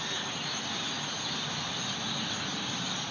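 A large flock of birds all chirping at the same time, a loud, dense and steady wall of high chirps with no single call standing out.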